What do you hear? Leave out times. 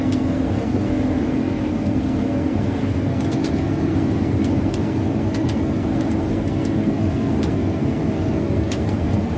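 John Deere S780 combine running steadily under load while cutting soybeans, heard from inside its cab as a constant drone of engine and threshing machinery with a steady low hum.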